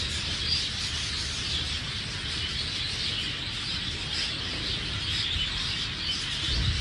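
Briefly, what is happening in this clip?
Many budgerigars chattering together in a continuous, dense stream of small chirps and warbles.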